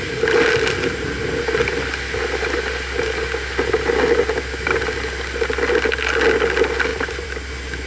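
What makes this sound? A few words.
hurricane wind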